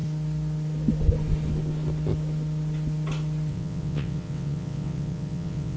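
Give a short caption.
Steady electrical hum with evenly spaced overtones and a faint regular low pulsing beneath it. A sharp click well into the stretch.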